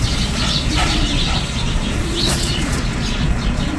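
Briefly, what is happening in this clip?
Birds chirping.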